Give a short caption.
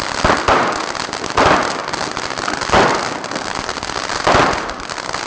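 Ground fireworks fountains burning on pavement, giving a dense fizzing crackle of sparks.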